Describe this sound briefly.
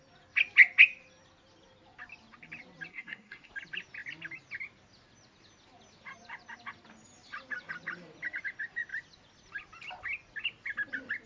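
A caged yellow-vented bulbul (trucukan) calling in phrases of rapid, chattering notes.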